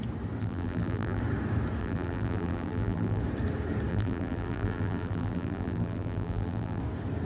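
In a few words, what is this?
background rumble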